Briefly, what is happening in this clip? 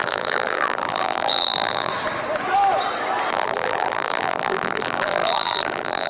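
Indoor basketball game: a basketball being dribbled on the court amid shouting and calling voices of players and spectators, with a few brief high-pitched squeaks.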